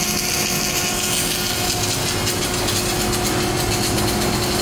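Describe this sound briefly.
Electric welding arc crackling and hissing steadily, with a steady hum of machinery beneath.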